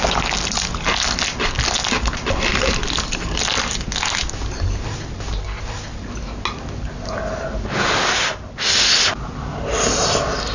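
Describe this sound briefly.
Close-miked eating sounds: rapid clicky chewing and mouth noises over spicy marinated crab and rice.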